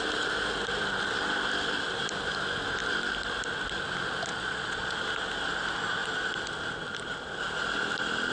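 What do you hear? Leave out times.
Euro Keeway Rapido 110's small single-cylinder engine running under way in the rain, heard under steady wind and wet-road noise.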